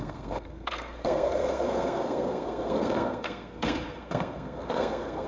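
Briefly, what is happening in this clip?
Skateboard wheels rolling on hard pavement, broken by several sharp clacks of the board striking the ground.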